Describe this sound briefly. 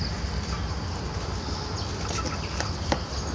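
Scattered small clicks and snaps of fruit being pulled off the branch and its thin rind cracked and peeled by hand, over a faint steady outdoor hiss.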